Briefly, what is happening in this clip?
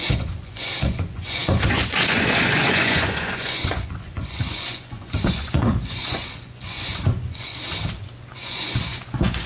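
Arbor of an old three-phase grinder-polisher, with a wire wheel and a buffing wheel, turned by hand to check its freshly greased bearings: irregular clicks and knocks.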